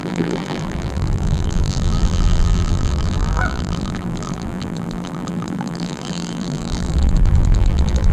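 Geese honking a few times, over wind rumbling on the microphone.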